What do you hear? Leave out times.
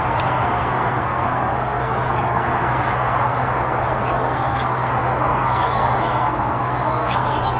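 Many short, high bird chirps and calls scattered throughout over a steady background hiss and low hum.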